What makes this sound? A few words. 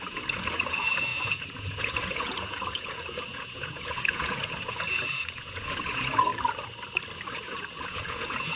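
water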